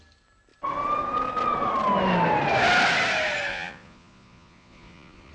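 Police siren: a single wail that starts suddenly about a second in, climbs briefly, then falls steadily in pitch, with a loud hiss joining it before both cut off sharply about four seconds in.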